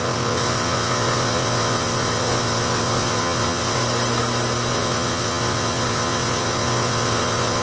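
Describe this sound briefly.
Taig micro lathe running with a steady motor hum.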